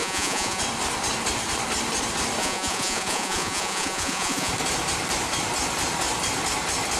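Sawmill machinery running steadily, making a hissing, even pulse of about five beats a second.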